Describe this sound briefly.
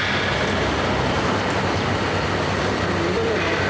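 BMW M5 F10's twin-turbo V8 with an Akrapovic exhaust being cranked on a low battery: rhythmic starter cranking.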